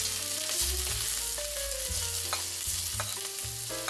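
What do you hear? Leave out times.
Minced garlic and chopped onion sizzling as they sauté in a hot wok, with a metal wok spatula scraping and stirring against the pan in frequent short strokes.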